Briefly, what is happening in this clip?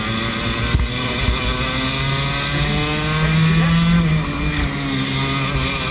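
A racing kart's two-stroke engine running hard, heard onboard, its pitch dropping in steps and climbing again as the revs fall and rise around the lap.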